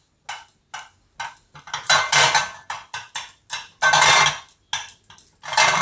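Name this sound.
rolling pin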